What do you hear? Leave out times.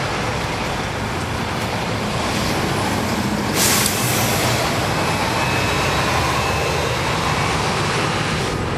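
A 2011 NABI 40-SFW transit bus with a Cummins ISL9 diesel and ZF Ecolife six-speed automatic transmission, heard from inside while under way: the engine pulls.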